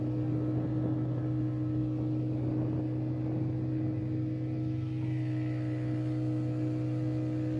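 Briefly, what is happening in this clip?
Fishing boat's inboard engine running at a steady speed, a constant low drone with a humming overtone.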